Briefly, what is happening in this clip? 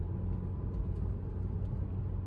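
Ford SVT Focus's 2.0-litre four-cylinder engine heard from inside the cabin while driving.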